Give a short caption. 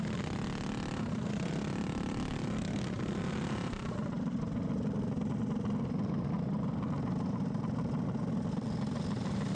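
Several stock Predator single-cylinder four-stroke go-kart engines running hard on a dirt track, heard on board.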